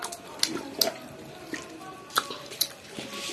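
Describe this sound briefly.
A child eating close to the microphone.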